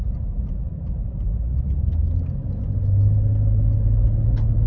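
Jeep Cherokee XJ's 4.0-litre straight-six engine and road noise heard from inside the cab while driving. A louder, steady drone sets in about three seconds in.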